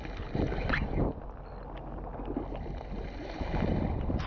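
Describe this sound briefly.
Wind buffeting the microphone over lapping bay water, with a spinning reel cranked in three short spells while a small fish is reeled in.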